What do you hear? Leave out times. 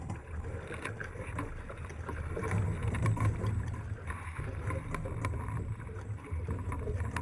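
Rushing water and wind aboard a sailing 18ft skiff, picked up by cameras mounted on the boat.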